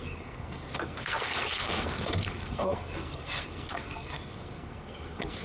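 A burst of splashing water about a second in as a hooked bass thrashes at the surface, followed by several knocks on the aluminium jon boat.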